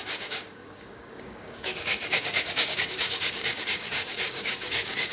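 Red onion being grated on a flat stainless-steel hand grater: rapid rasping strokes, with a short pause about a second in before the strokes pick up again.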